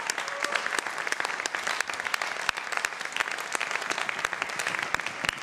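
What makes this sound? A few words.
applause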